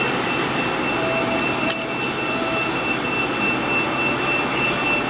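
Steady mechanical hum and hiss from convenience-store drink-counter machines such as frozen-drink dispensers, with a thin, steady high whine.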